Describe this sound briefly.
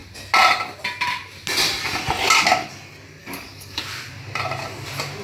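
Hand mixing flour and water in a large stainless-steel plate: soft rubbing and scraping.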